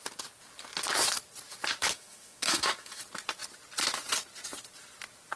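A packaging pouch being opened by hand: a series of short crinkling, tearing rustles.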